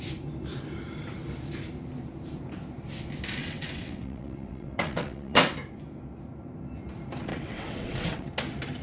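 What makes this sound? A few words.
printer part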